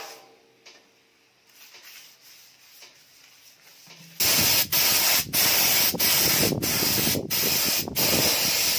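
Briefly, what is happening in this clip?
Gravity-feed paint spray gun spraying in many short passes, its loud hiss broken by brief gaps each time the trigger is let go, with a lower rumble beneath it.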